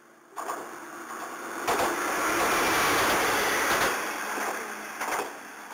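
Kanto Railway Joso Line diesel railcar passing close by at speed without stopping. The engine and the wheels on the rails grow louder over about a second, are loudest for about two seconds as the cars go by, then fade as the train pulls away, with a sharp clack about five seconds in.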